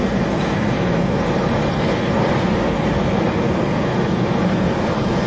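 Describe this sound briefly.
Container freight train rolling across a railway viaduct: a steady, low rumble of the wagons passing.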